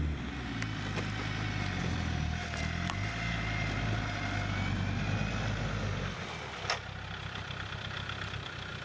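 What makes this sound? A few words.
car engine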